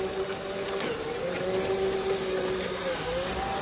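Electric drive motor and gearbox of a radio-controlled truck whining steadily, the pitch wavering up and down for a couple of seconds in the middle as the throttle changes.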